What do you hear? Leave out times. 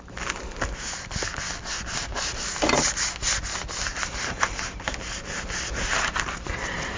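A hand rubbing over a paper journal page in quick repeated strokes, smoothing the paper down.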